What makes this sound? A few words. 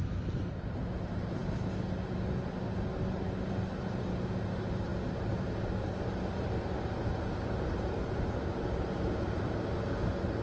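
bulldozer engine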